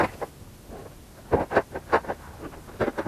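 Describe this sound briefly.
Quick, irregular short scrapes and knocks, coming in bunches with brief gaps between them.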